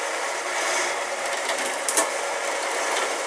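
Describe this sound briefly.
Homemade firewood processor running: a steady mechanical drone with several steady tones.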